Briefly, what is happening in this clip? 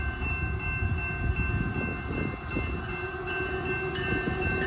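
Railroad crossing bell ringing steadily at an active level crossing while a freight train's diesel locomotives approach.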